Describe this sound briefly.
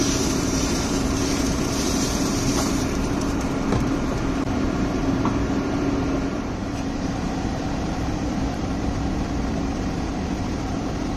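Steady fan-like motor hum with a low steady tone.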